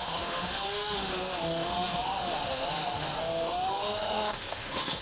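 Two-stroke petrol power saw cutting into a front door to force entry. The engine note wavers and dips as the blade bites under load, then the saw stops about four and a half seconds in.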